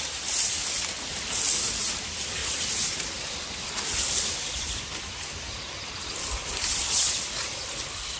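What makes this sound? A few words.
grain stalks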